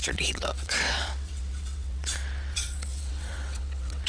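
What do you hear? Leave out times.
A woman's voice.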